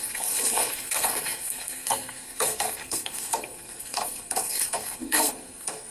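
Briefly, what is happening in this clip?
Slotted steel spoon stirring a thick masala gravy in a steel pan, with irregular clicks and scrapes of metal against the pan.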